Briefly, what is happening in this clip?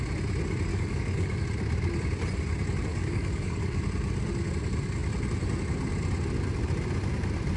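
Ducati 998 RS superbike's 998 cc V-twin engine running at idle.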